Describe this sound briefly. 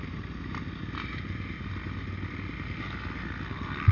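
Enduro dirt bike engines idling in a queue, the nearest one the rider's own bike.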